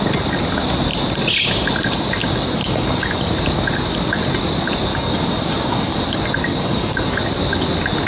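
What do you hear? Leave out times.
Singing insects trilling steadily in a chorus, with a couple of short sharp chirps.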